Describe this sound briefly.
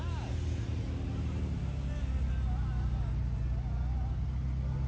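Ferrari F8 Spider's twin-turbo V8 running at low revs as the car rolls slowly away, a loud, steady deep drone with slight rises and dips in pitch. Voices of onlookers are heard over it.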